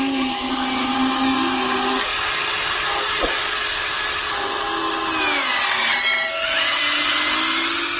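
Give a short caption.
Electric motors and gearboxes of a Huina RC excavator whining as the boom, arm, bucket and slewing turntable work. The whine comes in stop-start runs, its pitch rising and falling as each motion starts and stops.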